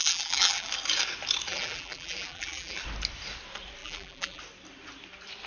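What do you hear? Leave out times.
Kittens chewing Kurkure, a crunchy corn snack, with dense crackly crunching.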